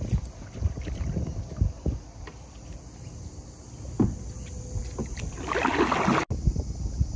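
Kayak paddle strokes: the blade dipping into the water with light knocks, over a low rumble of wind on the microphone. A louder splash about five and a half seconds in as the paddle pulls through the water, then the sound cuts off abruptly.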